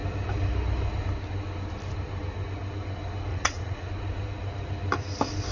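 A spoon clinks against a stainless steel mixing bowl: one sharp clink about halfway through, then two more close together a second and a half later. A steady low hum runs underneath.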